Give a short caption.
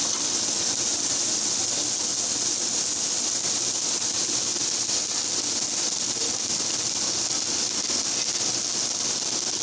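Spice masala sizzling steadily in hot oil in a non-stick frying pan.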